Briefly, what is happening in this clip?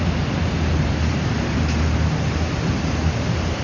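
Airbus A320-216's CFM56 jet engines at takeoff thrust.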